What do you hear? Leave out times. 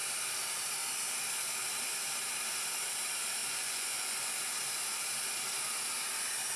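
Vacuum cleaner running steadily with an even hiss, sucking up dust and fluff.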